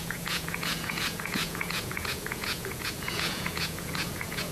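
Small fine-mist pump spray bottle being squirted over and over, a quick run of short, faint hissing puffs, about four or five a second.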